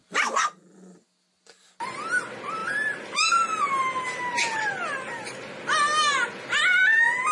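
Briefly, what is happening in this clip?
Husky puppy howling and yipping.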